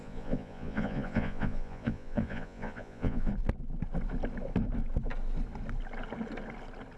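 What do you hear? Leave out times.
Whitewater rapids rushing around a kayak, with irregular splashes and knocks from paddle strokes and water slapping against the boat.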